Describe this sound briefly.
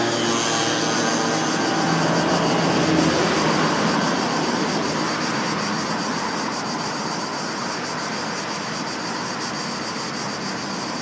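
Motor vehicles passing on the road bridge, their engine tones swelling and fading a few times, over a steady high drone of insects.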